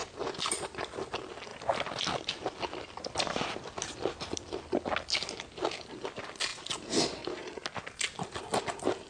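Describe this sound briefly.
A person biting and chewing crunchy vegetables close to a clip-on microphone: many short, crisp crunches at an uneven pace.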